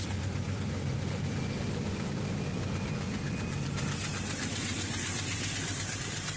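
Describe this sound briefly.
ALCO WDG3A diesel-electric locomotive working under load as it pulls a passenger train away and passes, its engine rumble building steadily.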